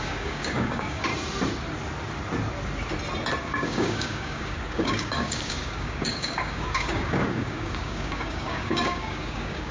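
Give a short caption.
Stainless-steel vacuum flasks clinking and knocking at irregular moments as they are handled and rolled through a running bottle labeling machine, over a steady machine hum.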